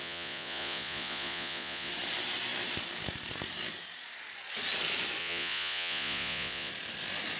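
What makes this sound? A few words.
power tool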